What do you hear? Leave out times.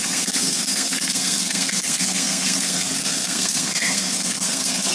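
Domestic ducks and chickens foraging around a muddy pond: wet dabbling and splashing in the mud and water, with occasional clucks and short calls, over a steady high background hiss.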